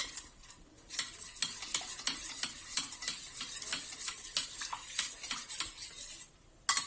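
Steel spoon stirring vanilla custard powder into cold milk in a stainless steel bowl, clinking quickly against the bowl's sides several times a second. The clinking stops briefly near the end, then a single sharper clink.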